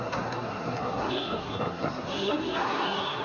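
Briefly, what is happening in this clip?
Car assembly-line factory noise.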